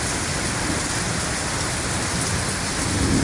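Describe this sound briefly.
Heavy rain falling steadily on pavement and foliage, a constant downpour hiss.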